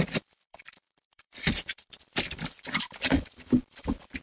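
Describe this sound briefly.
A taped cardboard box being cut and pulled open: irregular short scrapes and knocks of a blade through packing tape and the cardboard flaps.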